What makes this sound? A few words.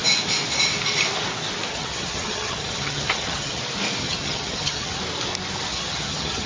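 noise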